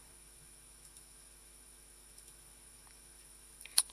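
Two sharp computer mouse clicks close together about four seconds in, the second louder, over a faint steady low hum.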